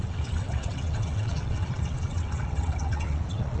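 Water being poured from a jug into a bowl: a faint, steady trickle and splash of filling.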